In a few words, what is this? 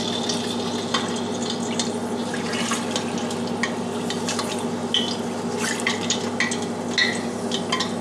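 frying oil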